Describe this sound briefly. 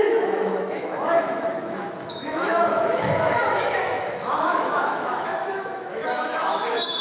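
A basketball bouncing on a hardwood court in a large gym hall, several sharp bounces over the stretch, under the calls and shouts of players and coaches during play.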